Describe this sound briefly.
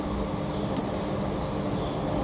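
Electric fence energizer pulsing after being switched on.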